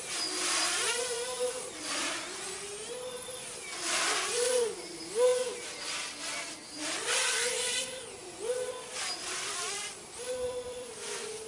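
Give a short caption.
A 345 mm tricopter's electric motors and propellers whining in flight, the pitch rising and falling over and over with the throttle.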